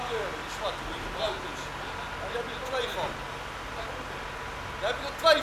Rivierenbuurt-Zuid, The Hague, The Netherlands - under-the-bridge
Press cars, truck to carry away and leaves ...
20 November, ~11:00